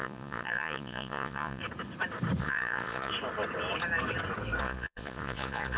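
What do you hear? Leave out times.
Scanner radio chatter: dispatch voices over a small radio speaker.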